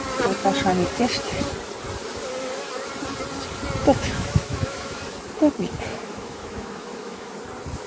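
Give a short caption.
Honeybees buzzing around an opened hive: a steady hum of many bees, with a few faint knocks scattered through.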